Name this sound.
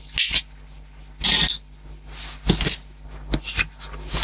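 solder sucker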